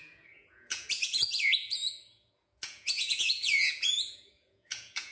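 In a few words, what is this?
shama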